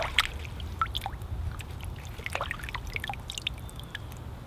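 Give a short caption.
Water sloshing and trickling in irregular bursts, over a steady low background noise.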